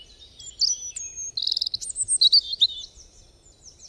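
Songbirds singing: high whistled chirps and a quick trill, fading out toward the end.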